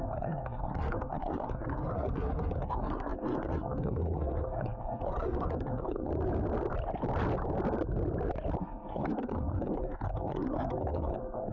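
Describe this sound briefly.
Muffled underwater rushing and gurgling of water heard through a submerged action camera, with scattered sharp clicks and knocks.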